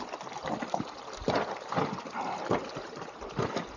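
Close-up scrambling noise: gloves, boots and clothing scraping and rustling against granite, with many small knocks scattered throughout.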